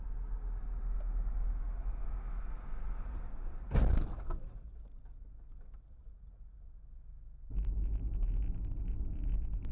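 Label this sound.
car crash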